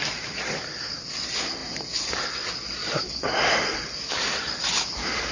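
Insects shrilling steadily in a high, even tone, with scattered footsteps and rustling through grass and undergrowth.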